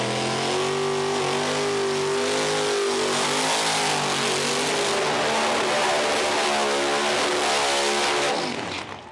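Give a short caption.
Small-tire drag car, a fourth-generation Chevrolet Camaro, doing a burnout.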